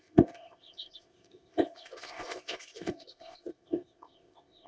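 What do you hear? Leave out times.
Chickens clucking and calling now and then, over scattered clinks and knocks of steel bowls and utensils.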